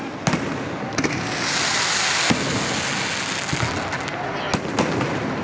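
Aerial fireworks going off: scattered sharp bangs and crackles, with a loud hissing rush lasting about a second near two seconds in.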